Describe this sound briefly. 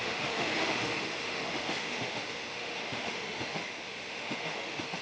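Passenger coaches of a train on the adjacent track rushing past close by, wheels clattering over the rail joints in a steady clickety-clack, heard from an open window of a moving train.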